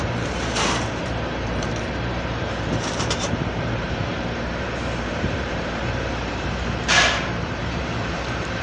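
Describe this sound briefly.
Steady low hum of running machinery, with a few brief hissing rushes.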